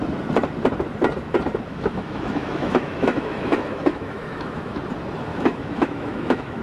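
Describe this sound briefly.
A pair of Class 73 electro-diesel locomotives passes at speed with a rake of coaches, and the wheels clatter rhythmically over the rail joints as the coaches go by. After an abrupt cut, a Class 33 diesel's Sulzer engine runs steadily and grows louder as the locomotive moves off from the station.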